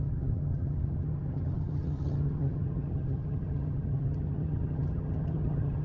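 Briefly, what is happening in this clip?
Car driving at road speed, heard from inside the cabin: a steady low rumble of engine and tyre noise.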